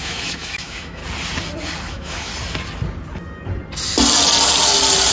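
A few faint rubbing strokes, then a kitchen tap is turned on about three and a half seconds in and water runs hard and steady into the sink.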